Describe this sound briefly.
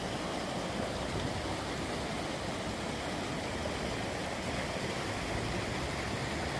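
Wadi in spate after heavy rain, its muddy floodwater rushing over a stony bed in a steady rush of flowing water.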